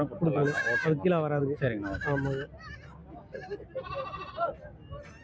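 Goat kids bleating, with one longer bleat about halfway through, over a man talking loudly in the first half.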